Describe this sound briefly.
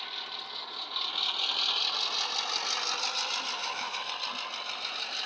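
Sound-decoder diesel engine of a model Irish class 121 locomotive (Wheeltappers sound on a LokSound 5 decoder) playing through the model's small double iPhone speaker.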